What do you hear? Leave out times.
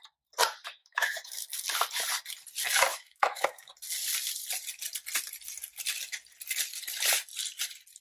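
Hands opening a small cardboard box and unwrapping a plastic bubble-wrap bag.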